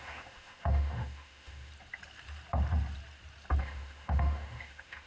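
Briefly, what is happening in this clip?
Wind-driven chop slapping and splashing against the hull of a small paddled boat.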